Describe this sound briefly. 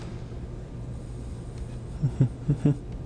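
Steady low hum of room background, with faint rustles and light clicks of wires and small plastic plug connectors being handled.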